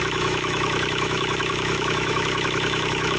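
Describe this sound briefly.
Kubota D722 three-cylinder diesel engine idling steadily, just after being started.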